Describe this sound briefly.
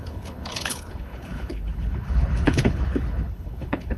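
Black squirrel's claws clicking and scratching on a plywood sheet as it moves about, in short scattered taps over a steady low rumble.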